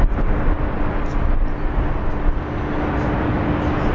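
Airbus A380-861's four Engine Alliance GP7200 turbofans during landing: a loud, steady rumble with a steady hum through it, which quietens somewhat a little over two and a half seconds in.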